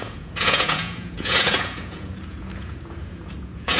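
Steel shovel scraping and scooping gravel twice, about a second apart, each stroke a short gritty rasp, as a worker spreads base gravel for a paver patio.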